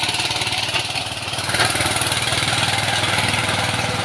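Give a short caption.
VST Shakti power tiller's single-cylinder diesel engine running steadily under load while tilling wet paddy mud.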